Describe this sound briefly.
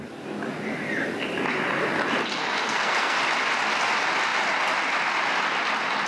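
Large audience applauding.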